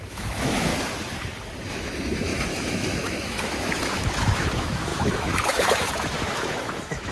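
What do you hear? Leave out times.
Small waves washing over a sandy shoreline, with water sloshing around a striped bass held in the shallows as it is released.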